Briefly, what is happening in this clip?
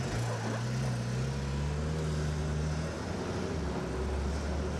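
Car engines running in slow-moving traffic, heard from inside a following car.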